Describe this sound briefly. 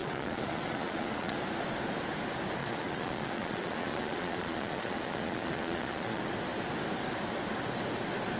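Shallow river water rushing steadily over a rocky riffle.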